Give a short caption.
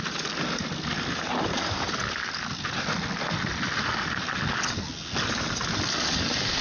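Mountain bike descending a dirt singletrack: tyres rolling over dirt and roots, with the chain and bike parts rattling over bumps.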